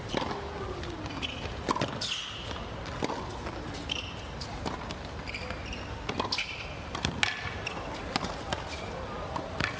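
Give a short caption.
Tennis balls struck back and forth by rackets in a rally.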